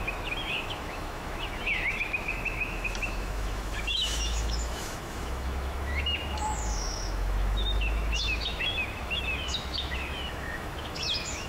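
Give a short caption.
Small songbirds chirping and singing in short calls and trills, one after another, over a steady faint background hiss.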